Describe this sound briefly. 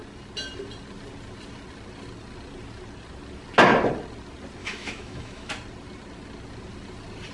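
Knocks and clunks of an Electrolux front-loading washing machine being handled for a wash.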